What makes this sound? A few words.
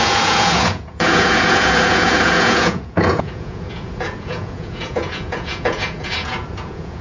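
cordless drill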